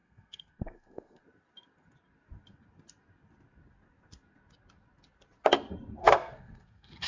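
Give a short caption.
Replacement aluminium-window handle being assembled by hand: scattered small clicks.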